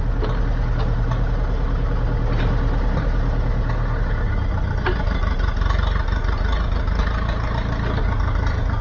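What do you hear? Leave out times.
Ferguson TE20 tractor engine running steadily at a low, even speed, with a few brief clicks or knocks over it.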